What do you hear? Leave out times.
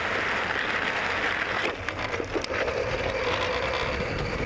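Home-built electric mini ATV riding along asphalt: the rumble and rattle of its knobby tyres and frame, with a faint steady whine from its 24-volt DC motor, run at 48 volts, and occasional knocks over bumps.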